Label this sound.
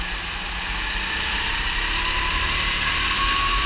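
go-kart engine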